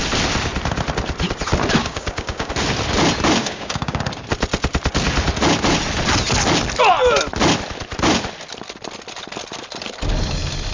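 Film gunfight: dense, rapid gunfire from rifles and pistols, many shots a second, easing off near the end.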